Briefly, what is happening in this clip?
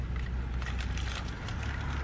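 Crusty baguette of a banh mi and its paper wrapper crackling as the sandwich is handled close to the microphone.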